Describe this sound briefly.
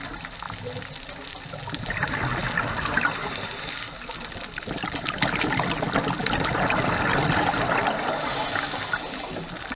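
Underwater.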